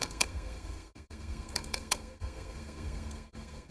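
Computer mouse clicking: a quick run of about three clicks at the start and another run of about three about halfway through, over a low steady hum.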